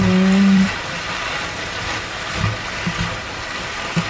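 Diced pork, hotdog and vegetables sizzling in a frying pan as they are stirred with a spatula, with a few low knocks of the spatula against the pan. A short hummed voice is heard at the start.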